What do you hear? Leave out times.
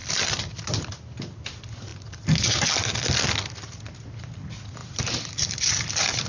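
Topps Chrome baseball cards handled and dealt by hand onto stacks.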